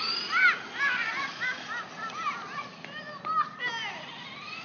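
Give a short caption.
Young children shrieking and calling out excitedly.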